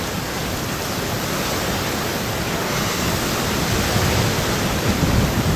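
Typhoon rain and wind: a steady, dense hiss of driving rain that grows slowly louder, with gustier wind buffeting toward the end.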